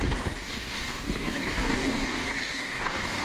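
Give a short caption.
Mountain bike descending a steep dirt trail: tyres rolling and skidding on dirt.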